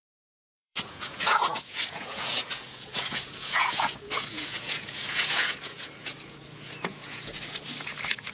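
Elephant calf up against the microphone, snuffling and blowing through its trunk with a few short squeaks, after a dead-silent gap of under a second.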